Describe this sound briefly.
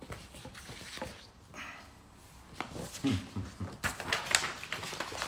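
Scattered clicks, taps and light rustles of smartphones and their boxes being handled.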